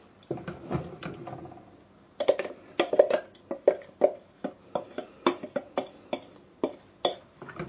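A spoon scraping and knocking against a steel grinder jar and a steel pot as thick blended onion-tomato paste is scraped out and stirred in. The scraping is soft at first; about two seconds in, sharp irregular clicks and knocks begin, several a second.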